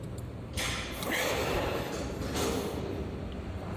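A lifter's forceful exhalations of effort, two sharp noisy breaths about a second and a half apart, over a steady low hum.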